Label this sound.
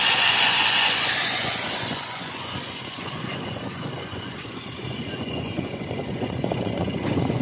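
angle grinder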